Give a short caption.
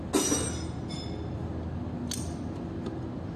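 A few sharp metallic clinks as piston and connecting-rod parts are worked into an engine block by hand.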